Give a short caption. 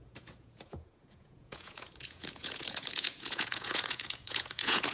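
A foil trading-card pack wrapper being torn open and crinkled by hand.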